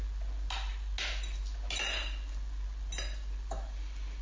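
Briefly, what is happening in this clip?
Metal spoon and fork clinking and scraping against a glass serving bowl while eating: a series of about eight sharp, irregularly spaced clinks, each with a brief ring.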